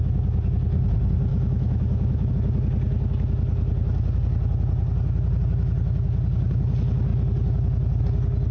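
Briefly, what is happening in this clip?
CFMOTO ZFORCE 950 HO side-by-side's V-twin engine running steadily at low speed.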